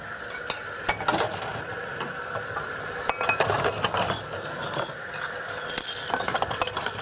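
Cups and dishes clinking in a stainless steel sink while a tap runs; the water stops suddenly near the end.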